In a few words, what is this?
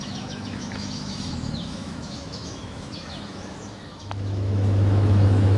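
birds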